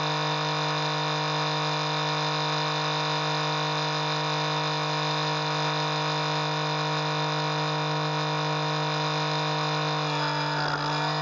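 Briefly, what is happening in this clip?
Kubota compact tractor's diesel engine running steadily as the backhoe digs, a continuous hum with a high whine on top.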